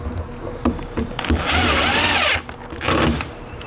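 Cordless power driver running in about a one-second burst with a high whine, driving a screw into the heater's end cap. A second, shorter burst follows a second later. Light handling clicks come before it.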